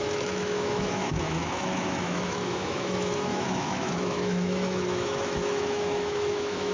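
Riccar bagged upright vacuum cleaner running steadily as it is pushed over carpet: a constant motor hum and rush of air, with a couple of brief knocks.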